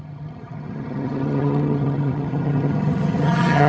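Supercharged V8 engine of a black Dodge Charger muscle car growing steadily louder as it accelerates toward the listener. Its note drops about halfway through, like a gear change, and then keeps building.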